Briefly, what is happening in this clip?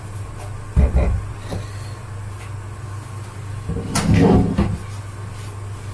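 Kitchen handling noises over a steady low hum.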